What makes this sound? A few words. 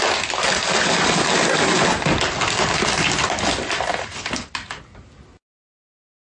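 candy bag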